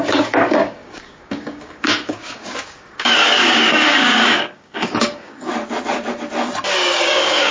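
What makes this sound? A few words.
cordless drill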